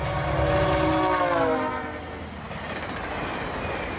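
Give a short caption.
VIA Rail F40PH diesel locomotive and passenger train passing at speed, its horn sounding and dropping in pitch as the locomotive goes by. Engine rumble and wheel-on-rail noise carry on after the horn stops.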